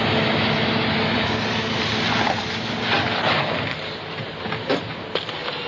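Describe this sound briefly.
A car drives across a gravel construction site, its engine running steadily with the rumble of the tyres.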